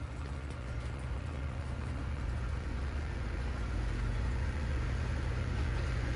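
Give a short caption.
Diesel engine of a small Komatsu crawler bulldozer running steadily under load while it pushes soil with its blade.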